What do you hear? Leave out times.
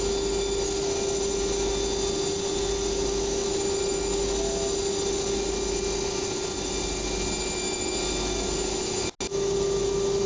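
Cabinet-making CNC router running: a steady whining tone over the rush of its dust extraction.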